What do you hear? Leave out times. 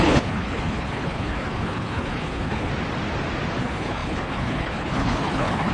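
Elk Falls waterfall and its rapids rushing loudly and steadily, in several cut-together shots.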